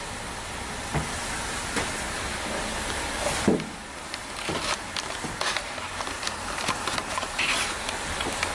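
Junk being rummaged through in a dumpster: scattered clicks and knocks of plastic and metal items being shifted, with a heavier knock about three and a half seconds in, over a steady hiss.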